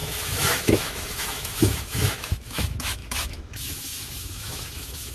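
Cloth wiping and scrubbing across a gas stovetop and countertop, a steady rubbing with a few light knocks in the first half.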